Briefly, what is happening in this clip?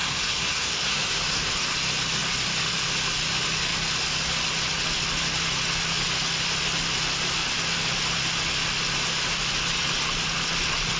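Honda Freeway 250 scooter's single-cylinder engine running while riding, over a steady rush of wind and road noise.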